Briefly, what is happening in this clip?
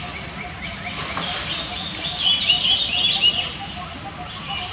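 Birds chirping in the trees: many short high chirps over a steady outdoor hiss.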